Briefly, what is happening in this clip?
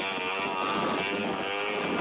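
Motor vehicles, engine tones rising and falling in pitch as they pass, with long held pitched tones over them.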